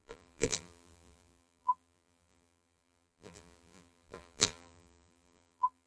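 Metal clicks and knocks of steel bar-stock parts being handled and dropped into an eddy current encircling test coil, twice, each followed about a second later by a short single-pitch beep from the ST-11 eddy current instrument as the test runs and the part passes.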